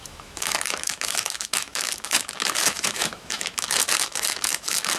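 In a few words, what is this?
plastic packaging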